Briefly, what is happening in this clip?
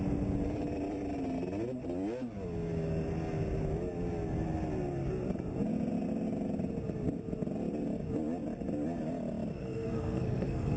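Motocross bike engine heard up close from the bike, revving hard and falling away again and again as the rider accelerates down straights and shuts off into corners.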